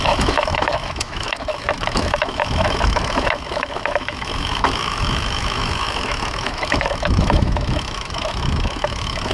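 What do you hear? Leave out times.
Mountain bike riding down rocky singletrack: a continuous clatter and rattle of the bike and tyres over dirt and rocks. A low wind rumble on the microphone swells a few times.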